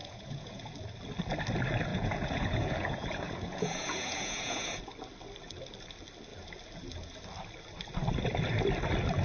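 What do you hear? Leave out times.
Scuba diver breathing through a regulator underwater.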